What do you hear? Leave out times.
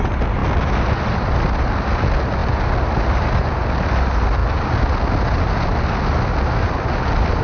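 Steady wind rush on the microphone of a moving motorcycle at highway speed, with engine and road noise from the 2015 Yamaha FZ6R mixed in underneath.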